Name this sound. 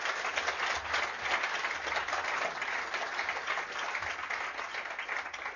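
applause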